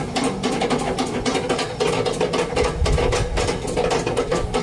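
Old cast-iron treadle sewing machine running, driven by a bare foot pumping the treadle: a fast, even stream of mechanical clicking.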